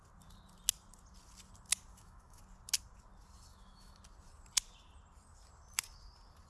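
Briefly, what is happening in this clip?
Thin twigs snapped by hand into short pieces.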